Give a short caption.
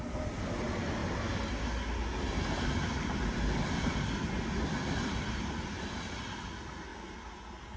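Double-deck regional train passing through a station without stopping.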